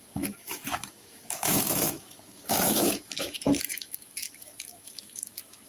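Corrugated cardboard box being handled, its flaps scraping and rubbing as they are pressed and folded shut. It comes in a few short bursts, the two loudest in the middle, followed by a sharp tap and some light ticks of fingers on the cardboard.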